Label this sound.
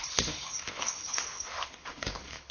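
kitten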